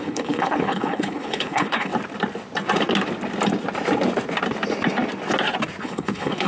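Plastic wiring-harness plugs and loose wires clicking and rattling irregularly as a hand pushes a connector into the harness behind the dash. A few louder clacks stand out among the steady fumbling.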